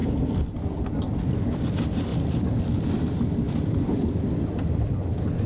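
Ferrovie Nord train in motion, heard from inside the carriage: a steady low rumble of the wheels on the track, with scattered faint clicks and a thin, steady high whine.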